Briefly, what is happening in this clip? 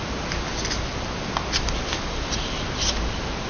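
Printed origami paper crinkling and creasing under the fingers as a small paper owl is folded and pressed flat.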